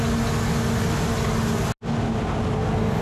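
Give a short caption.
Crawler dozer's diesel engine running steadily, heard from inside the operator's cab.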